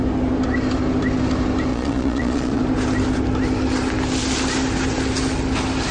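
Jeep Wrangler's engine running with a steady low drone and hum. A faint short chirp repeats about twice a second for a few seconds, and a few sharp clicks come near the end.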